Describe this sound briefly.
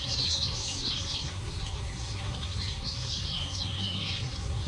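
Several garden birds singing and calling.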